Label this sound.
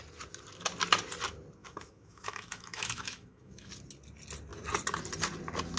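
blister pack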